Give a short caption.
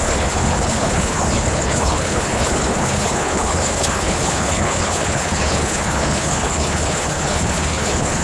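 Steady high-pitched drone of insects in garden vegetation.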